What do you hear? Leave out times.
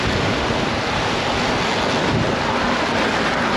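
Wind buffeting the microphone over the rushing and splashing of choppy current-driven water around a bridge pier.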